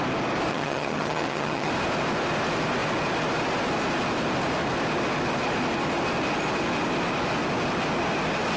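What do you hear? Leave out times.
Textile spinning-mill machinery running: a loud, steady mechanical noise with a constant high whine over it.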